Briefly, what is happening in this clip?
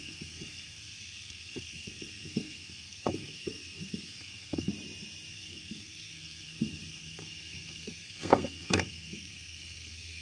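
Long-nose pliers clicking and scraping against the metal hose clamps and fuel hose fittings on a car's fuel pump module, in irregular sharp clicks and taps.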